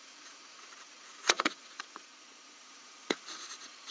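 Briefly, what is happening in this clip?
Dry twigs snapping and brush rustling as something moves through dense undergrowth.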